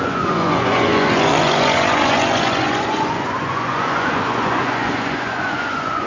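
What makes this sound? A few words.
siren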